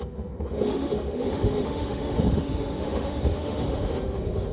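A 1500 W electric bike riding off-road, its tyres running over rough ground, with wind noise on the microphone. The noise grows louder about a second in.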